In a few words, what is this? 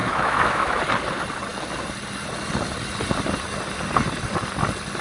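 vehicle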